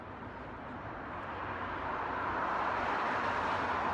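Street traffic noise, a motor vehicle approaching and getting steadily louder over about three seconds, then holding.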